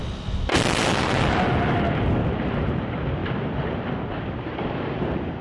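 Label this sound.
explosion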